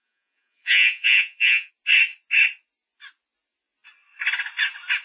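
Harsh squawking calls of a laughingthrush ('poksay'): five loud calls about a third of a second apart, then after a short pause a quicker, chattering series of shorter calls near the end.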